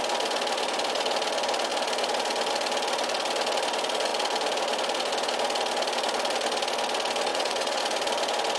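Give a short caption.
8mm film projector running with a steady, even mechanical whirr.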